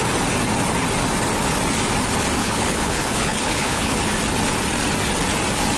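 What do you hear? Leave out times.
Steady running noise of a moving passenger train heard from its open doorway: a constant rumble of wheels on rail mixed with rushing air.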